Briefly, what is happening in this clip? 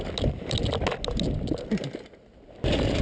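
Downhill mountain bike clattering and rattling over loose slate and rocks at speed, with wind buffeting the microphone.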